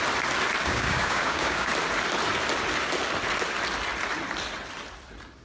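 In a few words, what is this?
applause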